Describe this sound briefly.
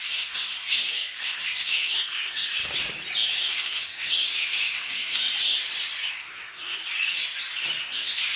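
A flock of budgerigars chattering together: a dense, unbroken warbling with many short, sharp chirps and squawks mixed in.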